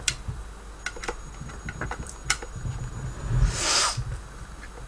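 Hands working inside a wooden subwoofer cabinet among its wiring: scattered light clicks and knocks, with a short scrape about four seconds in.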